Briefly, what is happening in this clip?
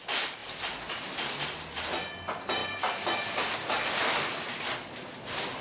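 1906 John Stephenson-built streetcar heard from inside its wooden body while running along the track: a steady rumble and rattle of the car and its wheels on the rails.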